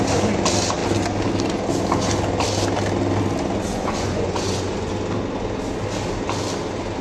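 Automatic pouch packing machine running: a steady motor hum overlaid with repeated mechanical clacks about once or twice a second.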